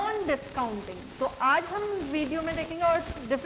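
A woman speaking in a lecturing voice, with a steady hiss underneath.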